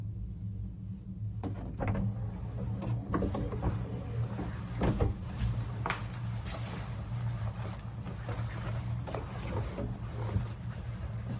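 Light handling noises, with rustles and short knocks and clicks of clothes and objects being moved around, over a steady low hum.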